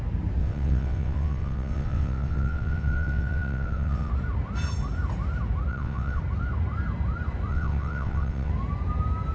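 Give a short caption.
Freight train of covered hopper cars rolling steadily over a steel overpass, a constant low rumble.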